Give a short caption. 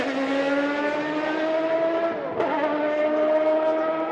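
Racing car engine accelerating hard through the gears.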